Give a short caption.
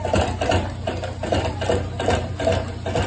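American Cocker Spaniel drinking from the spout of a crate-mounted water bottle.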